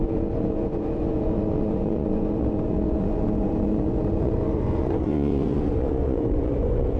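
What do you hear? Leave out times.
Sport motorcycle engine running at a steady cruise under heavy wind rush.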